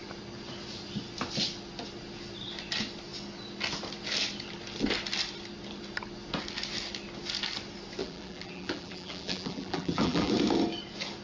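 Cats eating dry kibble from bowls: scattered clicks and crunches as the pellets rattle against the bowls, with a louder clatter about ten seconds in. A faint steady hum runs underneath.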